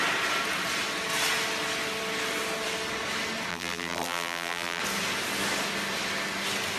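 Automatic horizontal cardboard baler and its feed conveyor running with a steady mechanical hum that shifts lower a little before halfway. Three short bursts of rustling clatter as loose cardboard is handled and thrown onto the conveyor: at the start, about halfway, and near the end.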